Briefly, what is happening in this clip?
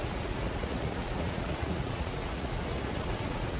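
Steady rain sound: a continuous even hiss with a low rumble underneath, unchanging throughout.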